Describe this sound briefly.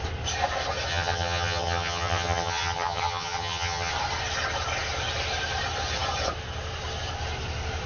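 Jasic Cut 45 plasma cutter on a DIY CNC table cutting steel sheet. The arc strikes with a sharp click.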